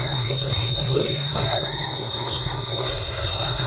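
Steady, high-pitched insect chorus, like crickets, running without a break, with a low rumble underneath.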